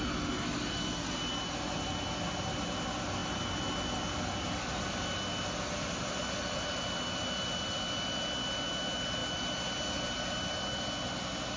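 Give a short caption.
High-speed vortex plastic pulverizer running steadily while grinding plastic scrap, an even machine roar with a steady high whine through it.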